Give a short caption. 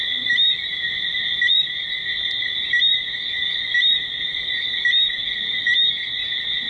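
Insects trilling in a steady, high-pitched chorus.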